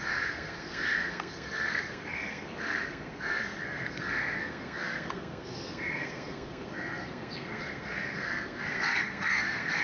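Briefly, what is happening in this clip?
Crows cawing over and over, in quick runs of short calls.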